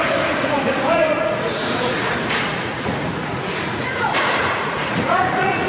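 Ice hockey rink during youth game play: shouting voices echo in the arena, and two sharp knocks of puck, sticks or players hitting the boards come about two and a half and four and a half seconds in.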